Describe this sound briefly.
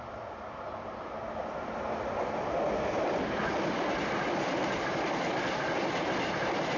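Hankyu electric train passing close by.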